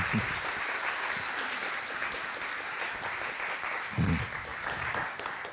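Audience applauding, tapering off near the end, with a voice heard briefly twice.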